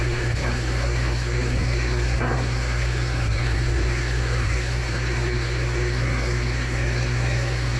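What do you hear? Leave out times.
Corded electric dog grooming clippers running with a steady hum as they cut through a dog's matted coat.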